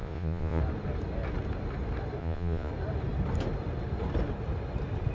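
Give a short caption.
Passenger carriage running on rails: a steady low rumble with scattered faint clicks from the wheels.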